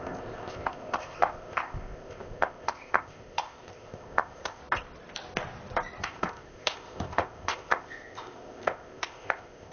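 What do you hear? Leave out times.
A table tennis rally.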